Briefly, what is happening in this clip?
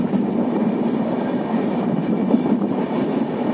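Passenger train running along the track, heard from aboard a coach: a steady rumble of wheels on rail with scattered clacks.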